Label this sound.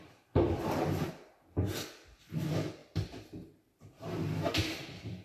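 trowel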